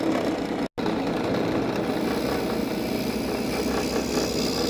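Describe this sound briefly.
Drill press running steadily while its twist bit bores holes through a wooden board, the bit cutting and throwing off shavings.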